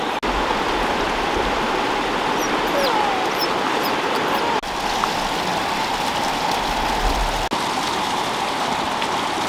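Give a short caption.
Steady rushing of running water.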